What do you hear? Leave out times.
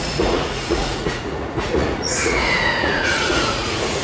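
E353 series electric train moving slowly along the platform, its wheel and rail noise growing steadily louder.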